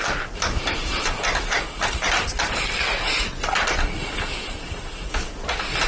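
Irregular light clicks, taps and scrapes of hand work on a mobility scooter's wheels.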